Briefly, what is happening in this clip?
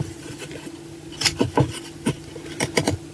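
Carving knife whittling white pine: short, irregular slicing and scraping strokes.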